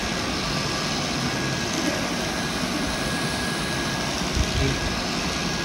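Steady low background rumble with a faint, steady high whine. A soft thump comes about four and a half seconds in.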